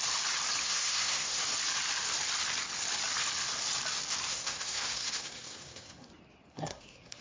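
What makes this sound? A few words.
plastic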